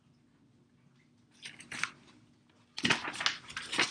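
Paper pages of a large picture book being turned: a brief rustle about halfway through, then a longer run of crinkling and flapping paper in the last second.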